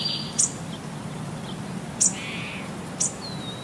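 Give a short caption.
Birdsong.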